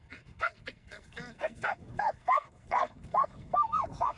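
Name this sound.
dog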